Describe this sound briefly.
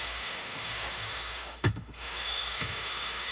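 Dyson V10 Animal cordless stick vacuum running steadily with its motorised rotating brush head over carpet: a high motor whine over rushing suction.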